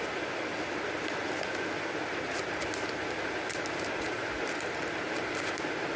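Steady background noise with a few scattered small clicks and rustles of stiff paper being handled; the sharpest click comes about a second in.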